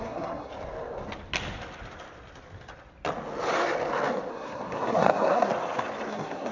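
Skateboard wheels rolling on pavement, with one sharp clack of the board about one and a half seconds in; the rolling cuts off abruptly and comes back louder just before three and a half seconds in.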